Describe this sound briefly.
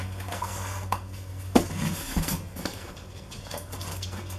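A knife slitting the tape on a small cardboard box.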